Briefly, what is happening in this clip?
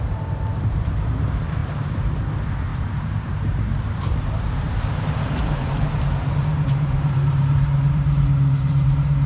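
Car driving with steady engine and road noise.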